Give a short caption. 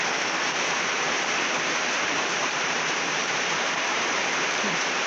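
Rain falling steadily, an even hiss of drops on wet ground and on plastic water containers set out to catch it.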